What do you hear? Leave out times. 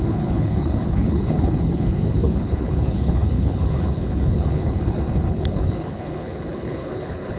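Jet airliner engines at an airport. First a distant jet's steady rumble on its landing roll.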